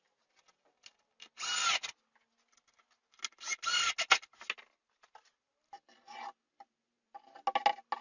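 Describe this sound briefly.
Plywood parts scraping and rubbing against each other and the bench as the wooden box is positioned and fitted, in a series of short bursts.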